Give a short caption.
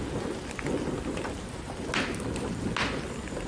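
Steady rain with a low rumble, mixed with a wood fire crackling.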